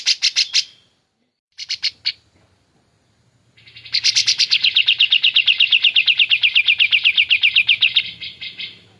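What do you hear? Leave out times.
A caged kapas tembak, a bulbul, singing loud, clear, rapid trilled phrases.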